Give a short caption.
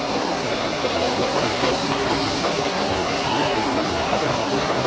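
River in flood: fast, muddy floodwater rushing in a steady, unbroken roar.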